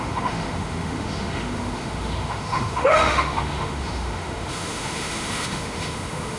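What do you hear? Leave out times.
Alaskan malamute giving short excited 'woo' calls.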